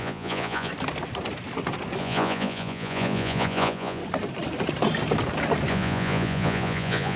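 Hail and rain falling, a dense irregular patter of small hits. A steady low hum joins about five seconds in.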